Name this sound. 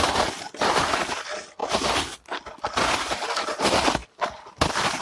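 footsteps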